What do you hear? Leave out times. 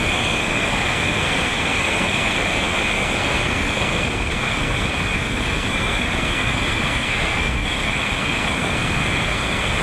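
Loud, steady rush of a big whitewater rapid on a river running at high flow.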